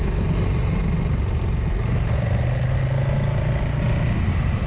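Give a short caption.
Road vehicle on a mountain-pass descent: a steady, loud rush of wind and road noise.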